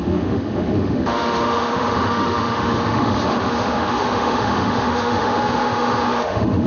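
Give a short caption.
Heavy military vehicle machinery running with a steady low rumble and wind on the microphone.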